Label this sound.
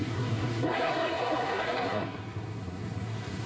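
freight train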